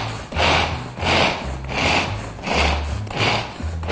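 Manual pull-cord food chopper worked over and over, about three pulls every two seconds. Each pull is a short whirring rasp as the blades spin through walnuts, chopping them fine.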